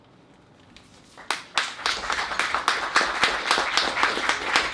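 A small audience applauding with many hands clapping, starting about one and a half seconds in after a brief quiet, at the end of a poem.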